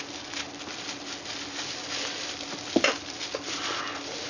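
Plastic bubble wrap rustling and crinkling as it is peeled off by hand, with two sharper, louder crackles, one about three seconds in and one near the end.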